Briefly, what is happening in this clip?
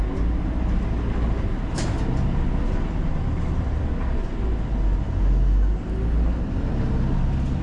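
Route bus travelling on the road, heard from inside the cabin: a steady low engine and road rumble, with a few sharp rattles.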